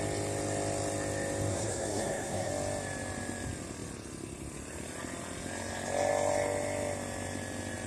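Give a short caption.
Small petrol engine of a motorized bicycle running steadily.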